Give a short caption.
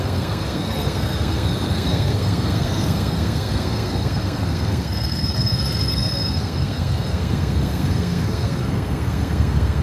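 BTS Skytrain passing on its elevated track with a steady rumble and a high wheel squeal.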